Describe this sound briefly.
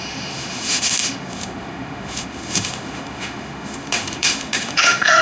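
Playing cards being shuffled and handled for a reading.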